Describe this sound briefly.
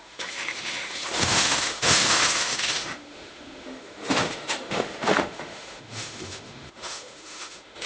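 Sheets of newspaper and paper rustling and crackling as they are handled and spread over wooden trays, with scattered sharp clicks and knocks.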